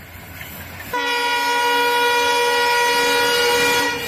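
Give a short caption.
Twin WDG3A diesel locomotives, ALCO 16-cylinder engines, chugging as they approach under power and accelerate, growing louder.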